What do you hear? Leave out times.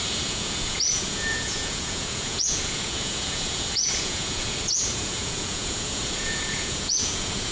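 Short, sharp high chirps from a bird, about seven at irregular intervals, over a steady high-pitched insect drone.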